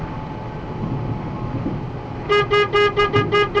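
Steady road and engine noise inside a box truck's cab at highway speed. About two and a half seconds in comes a quick run of eight short beeps, all at one steady pitch, about five a second and louder than the road noise.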